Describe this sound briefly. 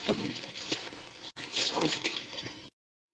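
Brown paper envelope rustling and crinkling as a box is worked out of it, faint and irregular, with small crackles.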